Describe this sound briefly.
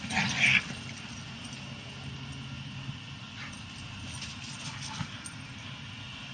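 Two dogs playing, heard as several short, noisy bursts of dog sounds.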